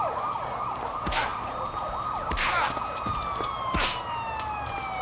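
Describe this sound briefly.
Police siren sounding.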